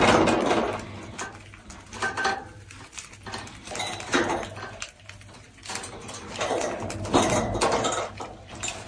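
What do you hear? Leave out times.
Budgerigars pecking and cracking seeds from a millet spray: a faint, fast run of small clicks and ticks.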